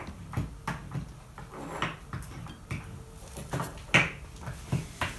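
Soldering the copper-foiled seams of a stained glass lampshade with an electric soldering iron: scattered small clicks of the iron and solder against the glass and a few brief soft hisses.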